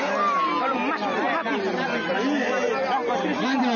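A large crowd of spectators, many voices talking and calling out at once in a continuous loud babble.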